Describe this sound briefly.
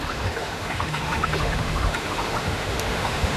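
Shallow stream water trickling over rocks, with small splashes and drips as squid are rinsed and worked by hand in the water.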